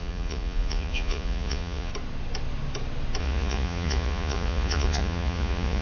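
Car indicator flasher ticking evenly, about two and a half clicks a second, inside the cabin of a stopped car, over the low steady hum of its idling engine.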